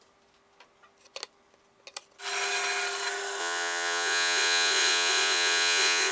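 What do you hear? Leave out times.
A few light clicks and knocks of a bar clamp and wooden pieces being handled.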